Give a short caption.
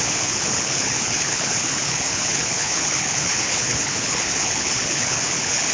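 Waterfall pouring down a rock face and splashing below: a loud, steady rush of water with a strong hiss.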